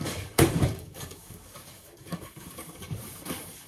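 A cardboard shipping box being opened and unpacked by hand: a sharp knock just under half a second in, then scattered rustling and handling noises.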